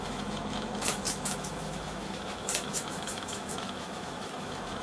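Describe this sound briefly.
Guinea pigs chewing raw red bell pepper: irregular crisp, wet crunching clicks that come in small clusters over a steady hiss.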